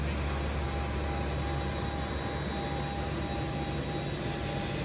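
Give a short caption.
Jet aircraft running on an airport apron: a steady rumble with a fixed high whine that does not change pitch.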